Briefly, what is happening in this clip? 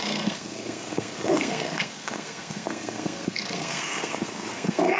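Domestic cat whining close up.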